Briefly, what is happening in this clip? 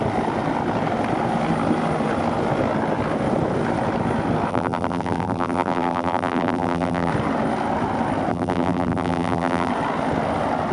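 Helicopter hovering low over the water, its rotor and turbine noise loud and steady, with a thin high whine above it.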